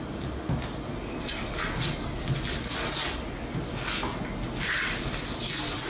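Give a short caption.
Old masking tape being peeled off a paper mount board, with paper and card rustling and brief handling taps.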